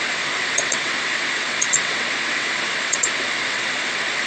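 Computer mouse clicking: three quick double clicks about a second apart, over near silence.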